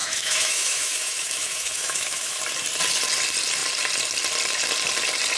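Raw bone-in mutton pieces hitting hot spiced oil in a pressure cooker and frying, a loud sizzle that starts suddenly just after the start and holds steady. A single brief click comes near the end.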